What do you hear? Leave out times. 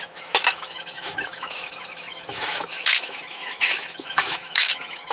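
Sped-up drywall taping: a metal taping knife scraping and tapping across joint compound and paper tape on a drywall joint, heard as a dense, irregular run of short scrapes and clicks.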